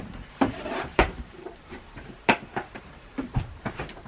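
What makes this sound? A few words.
wardrobe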